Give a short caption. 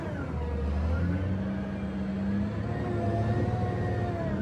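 Caterpillar 990 wheel loader's diesel engine revving up and down over and over as it works the bucket.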